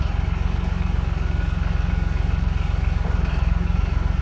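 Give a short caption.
Garden tractor engine running steadily while its hydraulics angle a snowplow blade, with a few faint clicks spread through it.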